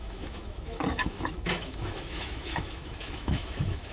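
Hands handling fresh flowers: irregular rustling of stems and leaves, with scattered light clicks and taps as a small flower bundle is pressed onto a garland base lying on cardboard.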